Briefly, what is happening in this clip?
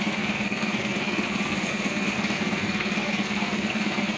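A motor runs with a steady hum while a tire is inflated through an air-hose inflator chuck on its valve stem, with short hisses of air.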